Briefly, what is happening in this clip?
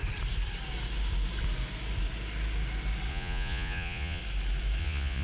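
Onboard sound of racing kart engines at race pace, the pitch repeatedly rising as the kart accelerates and falling as it lifts for the corners, over a heavy low rumble.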